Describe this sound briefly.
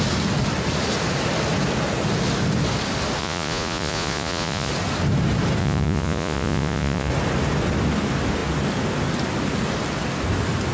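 Steady heavy rain with thunder rumbling at intervals.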